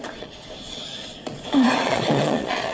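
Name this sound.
breathing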